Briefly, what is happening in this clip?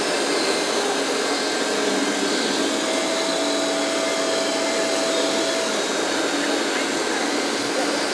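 Hydraulic pump of a scale RC Liebherr 924 wheeled material handler whining steadily as the model works its boom and log grapple, its pitch shifting now and then as the load changes, over the steady din of a crowded exhibition hall.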